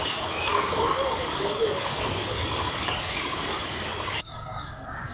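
Outdoor ambience with a steady, high-pitched insect drone over a background hiss, cutting off suddenly about four and a half seconds in to quieter ambience with faint scattered calls.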